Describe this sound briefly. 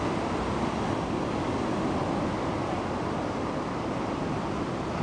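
Ocean surf breaking and washing in around dead trees on the beach: a steady rushing of water that rises and falls gently with the waves.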